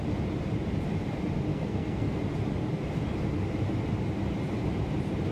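Steady roar of a Boeing 777-200ER's engines and airflow heard inside the passenger cabin on final approach to landing.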